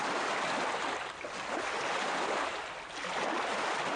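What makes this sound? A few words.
wind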